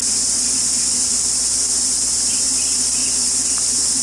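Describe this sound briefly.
A loud, steady high-pitched insect chorus drones on unbroken, with scattered faint short chirps over it.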